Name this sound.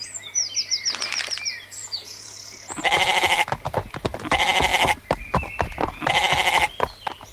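sheep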